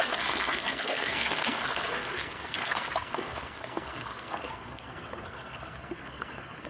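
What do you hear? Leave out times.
Shallow water trickling and flowing, with scattered sharp clicks and small splashes.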